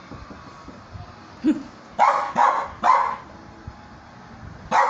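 Small dog barking: three quick barks about two seconds in, then another near the end.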